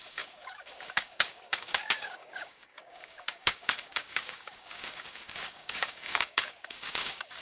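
Irregular sharp cracks, snaps and clacks of cut bamboo poles and dry bamboo brush being handled and shifted, several a second, with faint bird calls behind.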